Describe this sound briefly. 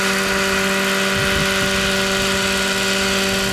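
Electric RC scale model helicopter (Lockheed XH-51N, 2 m rotor) running at a steady pitch, a hum of the rotors with an electric motor whine.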